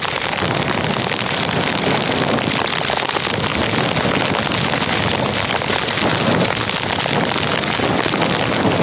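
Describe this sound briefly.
Heavy tropical downpour: a steady, dense hiss of rain on the wet road, with wind buffeting the microphone and traffic noise underneath.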